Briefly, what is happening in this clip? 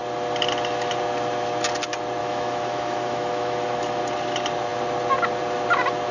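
Industrial sewing machine with a steady motor hum, a few sharp clicks and several short falling chirps as mink fur is stitched.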